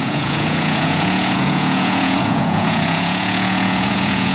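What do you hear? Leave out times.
Several full-size V8 demolition derby cars revving up and down, their engine notes overlapping and rising and falling constantly.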